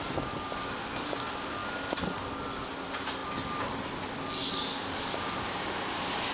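Cat-Klein water truck's diesel engine running steadily as the machine drives, with a thin high whine that comes and goes.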